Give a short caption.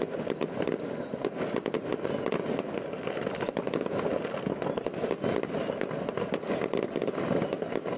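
Consumer fireworks going off: a dense, unbroken barrage of bangs and crackling from many fireworks at once, with aerial bursts overhead.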